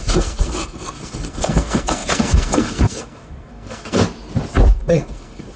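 Cardboard shipping box and a boxed mini crawler being handled: cardboard rubbing and scraping with many small knocks. After a quieter moment come two loud knocks near the end as the box is set down on the workbench.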